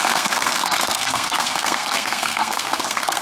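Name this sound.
applause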